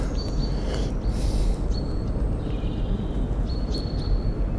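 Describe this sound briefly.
Low steady background rumble, with a small bird calling several times in short, thin, high notes of steady pitch.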